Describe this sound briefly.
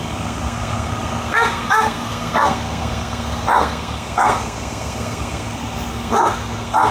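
A dog barking repeatedly.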